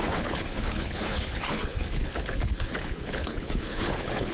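Electric mountain bike ridden fast down a leaf-covered dirt singletrack: a constant low rumble of tyres on the dirt and leaves, with frequent sharp rattles and knocks from the bike jolting over bumps.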